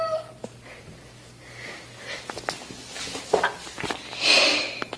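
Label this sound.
cat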